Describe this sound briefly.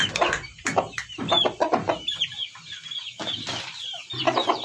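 Aseel chickens clucking.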